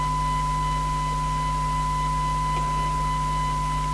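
Steady test tone from a signal generator, received and played through the Harry Moss PT325 CB radio's speaker, over a low mains hum; a faint click near the end.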